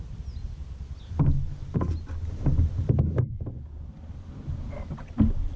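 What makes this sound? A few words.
canoe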